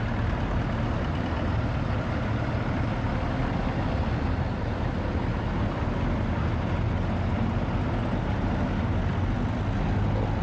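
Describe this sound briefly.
Diesel tractor engines running steadily as several large tractors, among them a Deutz-Fahr and a Claas, drive past one after another at low speed.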